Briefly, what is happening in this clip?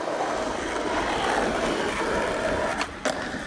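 Skateboard wheels rolling on rough asphalt.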